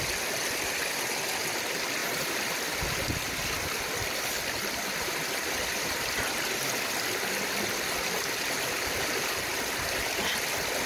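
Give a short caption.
Shallow river running over stones: a steady rushing of water.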